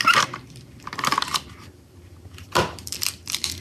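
Handling of a cardboard box of plastic gel pens: the pens slide out of the box and rattle and click against each other, with paper rustling. A sharp click a little under three seconds in is the loudest sound, followed by a few lighter clicks.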